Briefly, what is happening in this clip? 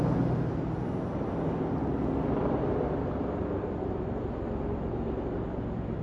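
Steady low hum of a running engine or motor.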